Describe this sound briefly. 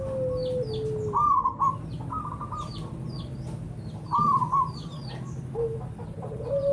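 Local Javanese zebra dove (perkutut) cooing.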